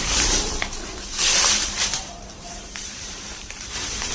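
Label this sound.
rustling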